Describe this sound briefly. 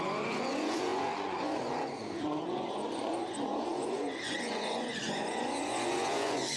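Dodge muscle-car HEMI V8s revving hard, the engine pitch swinging up and down again and again over the hiss of spinning tyres.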